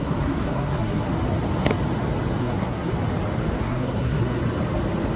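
Steady low rumbling drone with a faint held tone above it, presented as a mysterious sound in the sky; a single sharp click about two seconds in.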